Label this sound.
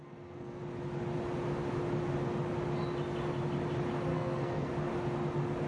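departure bell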